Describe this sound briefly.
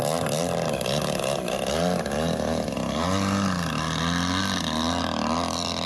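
Gasoline two-stroke engine and propeller of a large RC aerobatic plane (76 cc GP-76 turning a 24x9 prop) running through aerobatic flight, its pitch rising and falling with throttle and passes.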